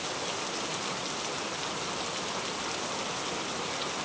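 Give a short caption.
Steady rain falling, an even hiss of drops.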